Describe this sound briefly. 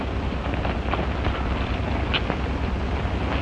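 Hoofbeats of a group of horses galloping over dry ground: irregular thuds and knocks over a steady hiss and low hum.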